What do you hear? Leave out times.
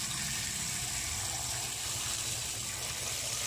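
Water spraying steadily from a garden hose nozzle into a plastic basin full of live gouramis, splashing on the water surface and the fish.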